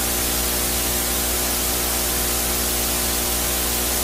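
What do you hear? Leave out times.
Steady hiss with a faint hum and no other sound: the live-stream audio feed has dropped out while the video buffers.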